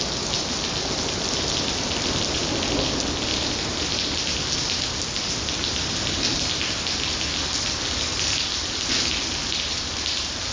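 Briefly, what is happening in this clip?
Heavy thunderstorm rain pouring steadily onto wet pavement, a dense hiss full of fine spattering ticks.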